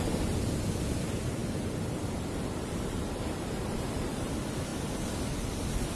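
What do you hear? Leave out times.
Sea waves breaking and washing against rocks, with wind rumbling on the microphone.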